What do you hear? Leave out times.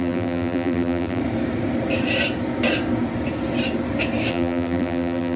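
Metal spatula tapping and scraping against a ceramic plate while stir-fried vegetables are served onto it: a few single clicks.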